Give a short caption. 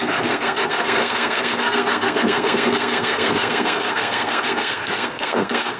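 Sandpaper rubbed by hand over a carved wooden frame.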